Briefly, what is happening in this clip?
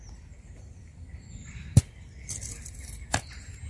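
Sharp snaps of dry twigs being broken to feed a small twig-burning camp stove.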